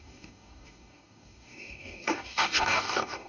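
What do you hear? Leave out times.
Plastic LEGO minifigure handled and set down on a hard tabletop: a sharp click.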